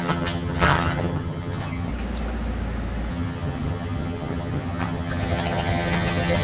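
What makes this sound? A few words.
chainsaw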